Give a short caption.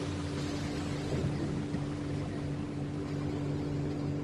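Cabin noise of an Alexander Dennis Enviro400H hybrid double-decker bus on the move: steady running hum and road rumble.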